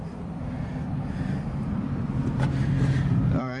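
A motor vehicle engine running with a steady low hum that grows gradually louder.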